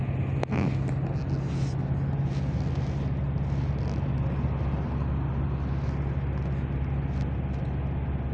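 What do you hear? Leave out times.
GAZ Next minibus driving, heard from inside the passenger cabin: a steady low engine drone under tyre and road noise.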